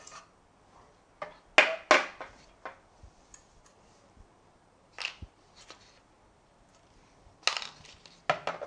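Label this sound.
electric screwdriver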